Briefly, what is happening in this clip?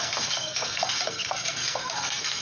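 Metal utensils clicking and clattering rapidly against a metal bowl and a teppanyaki griddle over a steady low hum.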